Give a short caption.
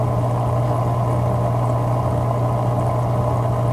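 Aquarium equipment running steadily: a low, even motor hum with a continuous wash of bubbling, trickling water.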